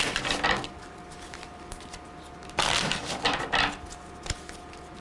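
A deck of tarot cards being shuffled by hand, in two bursts of rapid card clatter about a second long each: one at the start and one about two and a half seconds in.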